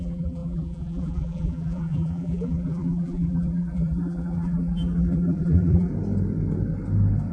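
Light truck's engine heard from inside the cab, running under load as the truck pulls away in traffic, a low rumble that grows louder around six seconds in and eases near the end.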